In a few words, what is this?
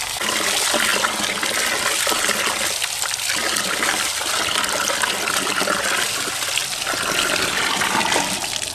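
running water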